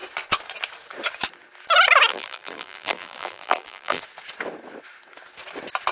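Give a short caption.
Steel bench vise being worked to clamp small hardened rebar slivers: rapid metallic clicking and rattling of the handle and jaws.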